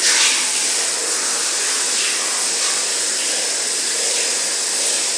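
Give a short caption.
Handheld shower head spraying water over a small dog being bathed in a glass shower stall: a steady hiss of running water.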